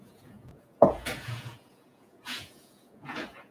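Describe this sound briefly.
Hands handling trading cards on a wooden desk: a sharp knock.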